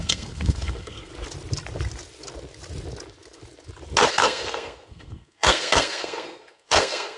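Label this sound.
pistol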